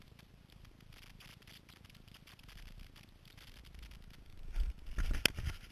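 Snowboard sliding over hard, tracked snow, a faint scraping hiss heard through a GoPro helmet camera. About four and a half seconds in come several heavy thumps and one sharp knock, the loudest moment.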